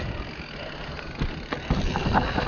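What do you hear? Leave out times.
Mountain bike ridden down a rough dirt trail: tyres on dirt and the bike's chain and frame rattling over bumps.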